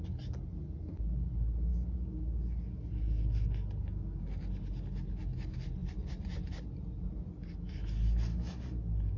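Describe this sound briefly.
Graphite pencil sketching on drawing paper.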